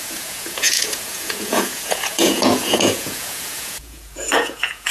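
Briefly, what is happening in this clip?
Light clicks and knocks of small wooden clamp parts, steel washers and metal spring clamps being handled and fitted together on a wooden workbench.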